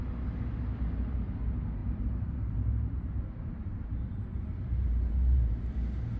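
Cat purring, a steady low rumble with a slight swell in loudness about four and a half seconds in.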